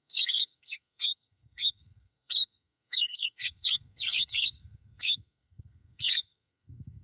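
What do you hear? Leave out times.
Javan myna calling: sharp, clipped chattering notes in irregular bursts.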